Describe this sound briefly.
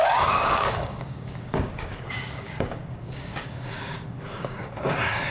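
Electric hand mixer running, its motor whine rising and falling in pitch as the beaters churn a thick mix of whipped topping and crunchy peanut butter.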